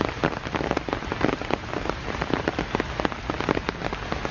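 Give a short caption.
Steady rain falling on forest leaves and a wet walkway, a dense patter of drops throughout.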